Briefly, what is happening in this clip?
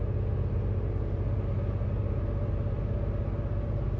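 Interior sound of a 2007 New Flyer D40LFR transit bus under way: its Cummins ISL inline-six diesel and Allison B400R automatic transmission running with a steady drone.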